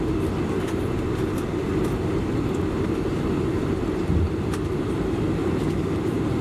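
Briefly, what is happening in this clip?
Steady engine and airframe rumble inside the cabin of a Boeing 747-400 taxiing toward the runway.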